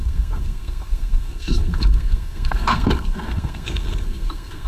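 Low rumble of wind and water along the side of a fishing boat at sea, with a few light knocks from on board.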